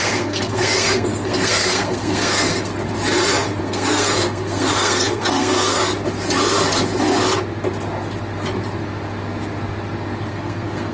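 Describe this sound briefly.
Holzmann BBS 550smart portable band sawmill.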